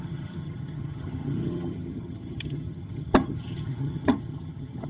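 Metal objects clinking several times, with two louder sharp clanks about three and a half and four and a half seconds in, over a steady low hum.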